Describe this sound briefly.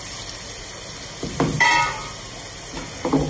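Minced chicken sizzling as it fries with softened onions in a coated wok, stirred and pushed about with a wooden spatula that knocks and scrapes against the pan.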